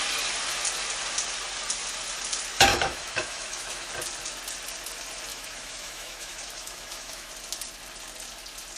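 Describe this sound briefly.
Chunjang (black bean paste) sizzling as it fries in cooking oil in a pan, a steady hiss that slowly gets quieter.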